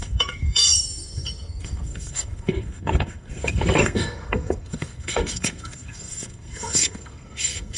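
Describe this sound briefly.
Metal clinks and scrapes of a lug wrench working the wheel nuts on a Kubota BX tractor's rear wheel.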